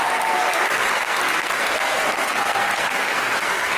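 Audience applauding, a dense patter of clapping that eases off slightly toward the end.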